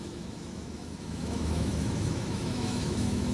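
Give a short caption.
Gas cutting torch burning with a steady hissing rush as its flame cuts through the inner baffle of a motorcycle muffler. The noise changes abruptly a few times.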